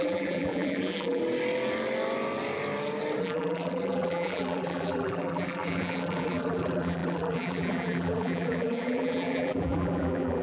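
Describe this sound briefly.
Vintage race car engines at racing speed, their pitch gliding up and down as the cars pass.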